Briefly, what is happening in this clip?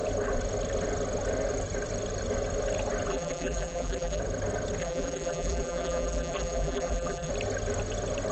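Wild European rabbit lapping water from a pond's edge: faint, irregular small wet ticks over a steady low hum.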